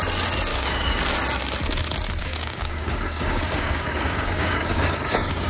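Handheld fountain firework ('sword' tube) spraying sparks with a steady hiss.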